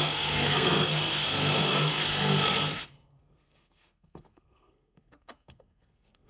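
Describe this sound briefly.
Power drill running a 1 5/8-inch hole saw, cutting the pipe hole through a panel about 5 mm thick.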